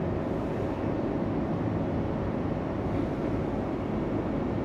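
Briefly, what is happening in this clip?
A JR 115-series electric multiple unit pulls into the platform and brakes to a stop.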